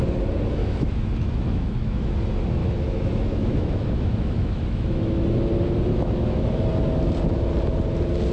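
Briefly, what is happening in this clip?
1994 Ford Explorer's 4.0 L V6 engine pulling hard through deep snow over a heavy, steady rumble.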